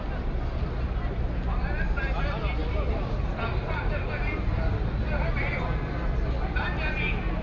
Walking around the protest area, from Qingdao E. Rd, Linsen S. Rd.Zhongxiao E. Rd.